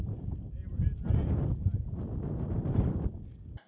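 Loud, uneven low rumble of wind buffeting the microphone, with muffled voices underneath; it cuts off abruptly just before the end.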